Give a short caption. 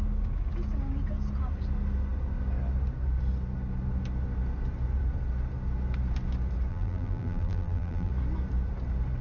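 Cabin noise of a Bombardier CRJ1000 taxiing: a steady low rumble and hum from its engines at taxi power, heard from inside the cabin.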